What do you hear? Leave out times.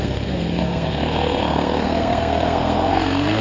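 Dirt bike engine heard from on board, revving up and down as the throttle is opened and closed along a trail, its pitch rising and falling over and over.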